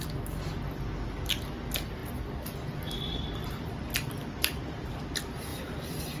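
Person eating with their fingers: chewing with scattered sharp, wet clicks and smacks of the mouth at irregular intervals, over a steady low hum.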